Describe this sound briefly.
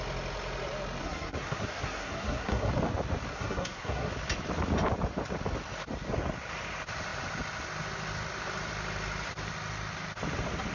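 Farm tractor engine running steadily as the tractor drives along a gravel lane.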